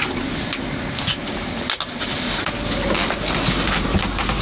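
Irregular knocks and clicks of gear being handled, over a steady rumble that grows louder about three seconds in.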